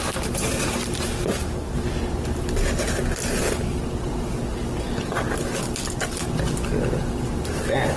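Packing tape on a cardboard box being slit and pulled with a pointed tool: scattered scrapes, crackles and clicks of tape and cardboard, with one sharp tap about a second in.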